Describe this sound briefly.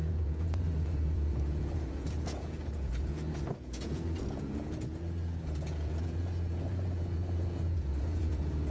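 An off-road 4x4's engine running steadily under load in low gear, heard from inside the cabin, with a few sharp knocks from the rough ground.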